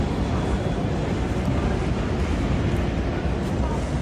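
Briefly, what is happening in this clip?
A tram running along a city street: a steady rumble of wheels and motor under general street noise, with voices of passers-by.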